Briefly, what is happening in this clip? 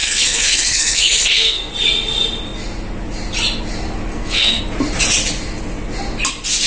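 Budgerigars chattering, with many short high chirps and squawks coming one after another throughout.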